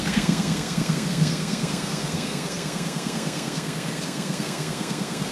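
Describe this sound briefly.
Lakeside outdoor ambience: a steady hiss of light wind with faint, scattered high bird chirps.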